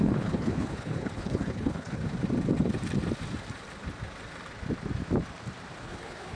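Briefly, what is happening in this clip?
Small hatchback car pulling away from the kerb and driving off, its engine low and faint under gusts of wind buffeting the microphone.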